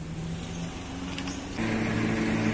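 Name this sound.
motorcycle engine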